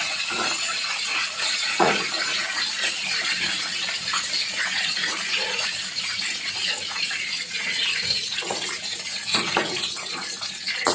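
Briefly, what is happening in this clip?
Nuggets frying in hot oil in a wok.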